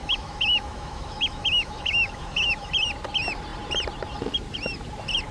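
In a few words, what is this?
oystercatcher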